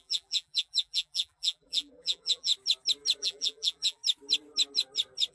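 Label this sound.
chick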